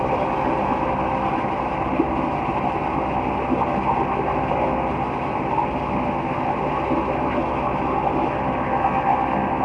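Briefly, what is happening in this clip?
Wood planing machines running.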